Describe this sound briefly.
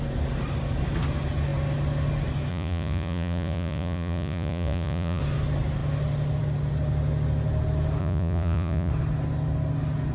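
Inside a 2010 New Flyer D40LF city bus under way: its Cummins ISL 8.9-litre six-cylinder diesel and drivetrain run with a steady low drone over road noise.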